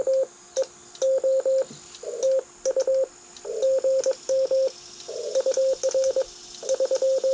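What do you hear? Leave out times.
Morse code (CW) from a ham radio transceiver: a single tone near 500 Hz keyed in dots and dashes, calling CQ on the 15-metre band, with quiet gaps between characters.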